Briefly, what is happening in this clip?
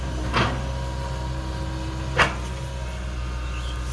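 Komatsu PC200 tracked excavator's diesel engine running steadily under load while it digs, with a scattering of short sharp knocks and creaks, about seven in all, as the bucket works against a termite mound of packed earth at the base of a tree.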